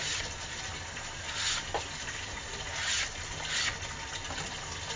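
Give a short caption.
Several brief swishing strokes of a cloth wiping down a cutting board, over a steady low hum.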